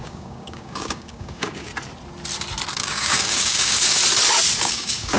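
Aluminium foil being handled: faint crinkles at first, then a louder crinkling rustle that builds and peaks about four and a half seconds in.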